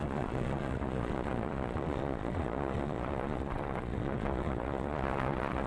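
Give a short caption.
Steady wind rushing over the microphone of a motorcycle rider on the move, a dense, even noise with the vehicle's running sound mixed in.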